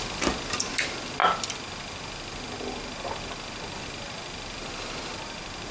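A few short, light clicks and knocks in the first second and a half, then near silence: room tone.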